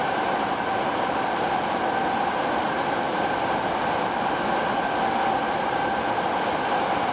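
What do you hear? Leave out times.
Kobe City Subway 3000-series electric train running at a steady speed, heard from inside the car: a constant rush of wheel and running noise with a steady whine on top.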